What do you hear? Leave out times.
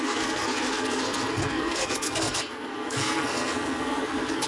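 Lid of a stainless steel beer keg being worked loose and lifted off.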